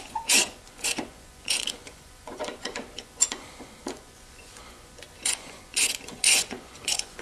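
Ratchet wrench clicking in short, irregular strokes on the rear chain adjuster of a Honda CB450T, cracking the lock nut and turning the adjuster to take up a drive chain that is a little too loose.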